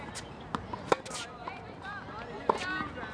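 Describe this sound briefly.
Tennis racquets hitting balls and balls bouncing on an outdoor hard court during a baseline rally: sharp pops.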